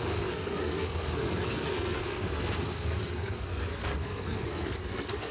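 Two stacked heavy tires dragged across asphalt on a chain, a steady rough scraping, with a few light clicks along the way.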